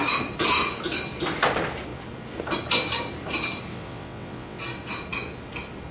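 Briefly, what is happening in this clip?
Spoons clinking against bowls as two people eat.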